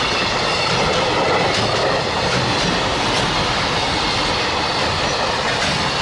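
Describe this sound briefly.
A JR Freight container train hauled by an EF210 electric locomotive passing.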